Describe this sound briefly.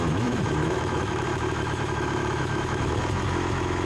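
Honda CR250R's single-cylinder two-stroke engine with an expansion-chamber pipe, running steadily at low revs.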